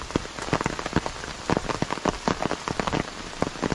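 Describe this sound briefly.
Steady rain: an even hiss with many close drops striking sharply and irregularly on top.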